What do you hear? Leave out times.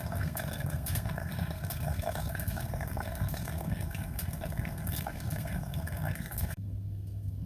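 A thin stream of hot water runs steadily from the stainless tap of a Winnerwell hot water tank on a wood stove into a pour-over coffee filter in a mug.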